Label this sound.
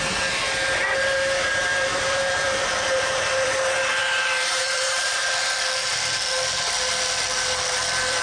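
model car motor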